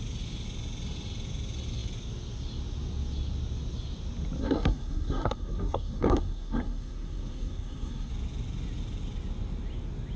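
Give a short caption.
Wild cottontail rabbit biting and crunching a carrot right at the microphone.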